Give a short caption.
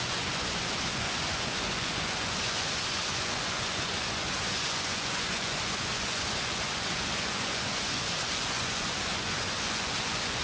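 Steady rush of wind buffeting the microphone of an action camera on a motorcycle at highway speed. The engine's faint drone sits underneath.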